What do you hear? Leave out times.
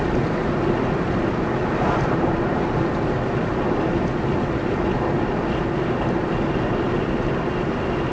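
Steady road and engine noise of a car driving along a highway, heard inside the cabin as an even rumble with a steady hum.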